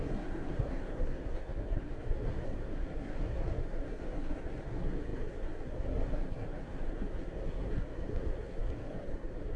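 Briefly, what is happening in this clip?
Honda GL1800 Goldwing motorcycle cruising at a steady speed: a constant wind rush on the microphone over the even drone of its flat-six engine, with no change in pitch.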